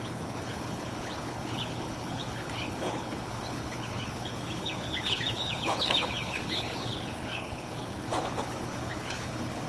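Squirrel scolding from a tree: scattered short, high chirps, with a fast run of about ten sharp chattering calls about halfway through.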